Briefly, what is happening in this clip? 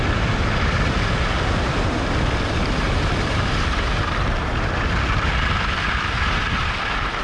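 Wind rushing over the microphone of a skier moving downhill, with the steady hiss of skis sliding over snow.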